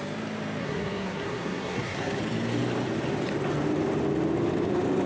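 Enoden electric train approaching, its running rumble and low motor hum growing steadily louder, with a few clicks from the wheels near the end.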